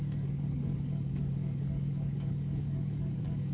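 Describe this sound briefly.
Steady low hum of a car's idling engine and cabin ventilation, heard from inside the closed car.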